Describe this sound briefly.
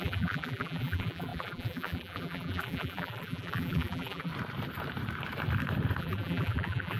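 Bicycle being ridden: steady rolling noise from the tyres, with a low rumble and many small irregular clicks and rattles.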